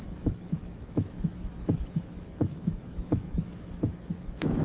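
A slow heartbeat, each beat a double thump, repeating about every 0.7 seconds over a faint steady low hum. Near the end a dense low rumble swells in.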